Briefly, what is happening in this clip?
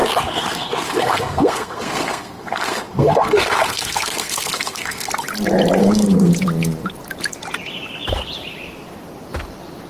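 Brown bear lapping and splashing water as it drinks.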